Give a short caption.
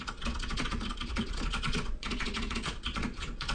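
Typing on a computer keyboard: a run of rapid keystrokes with a couple of brief pauses.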